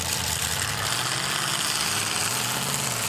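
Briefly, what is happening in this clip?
Several demolition-derby V8 engines running together, revving up and down as the cars push against one another.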